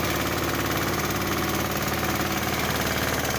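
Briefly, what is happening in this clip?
Boat engine running steadily at an even speed, a low engine note that does not change.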